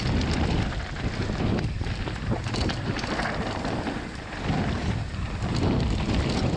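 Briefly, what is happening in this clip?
Mountain bike running fast down a rocky downhill trail: tyres rolling over loose stones and gravel, with wind buffeting the camera microphone.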